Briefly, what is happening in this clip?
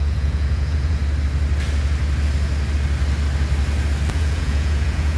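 Steady low machine rumble, with a few faint clicks.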